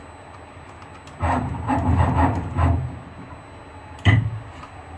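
CNC milling machine's axis drive running as the table is jogged along X, for about two seconds starting about one and a half seconds in, followed by one sharp click a little after four seconds in.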